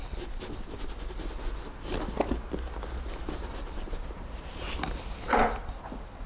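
Leather conditioner being rubbed into the vachetta leather handles of a vintage Louis Vuitton bag with a small applicator: a run of soft, irregular scrubbing strokes, with one sharper, louder scrape or knock about five and a half seconds in.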